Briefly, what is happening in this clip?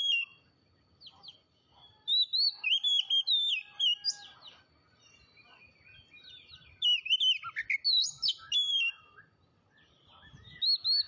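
Oriental magpie-robin (kacer) singing.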